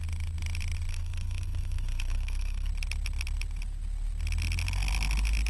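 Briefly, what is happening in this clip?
Motorcycle engine idling.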